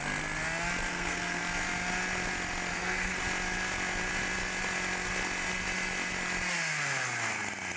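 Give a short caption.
Small brush cutter engine pull-started, catching at once and idling.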